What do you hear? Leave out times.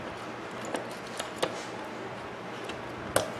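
A handful of sharp clicks and taps over a steady hiss.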